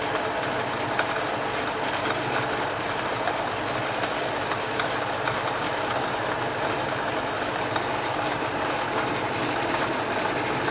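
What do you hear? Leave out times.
Old geared metal lathe running steadily under power, with a constant mechanical hum and several steady tones.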